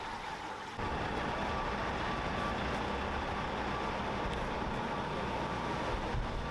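Street traffic noise: a steady rumble of cars and trucks on the road. It cuts in suddenly about half a second in, after a quieter stretch.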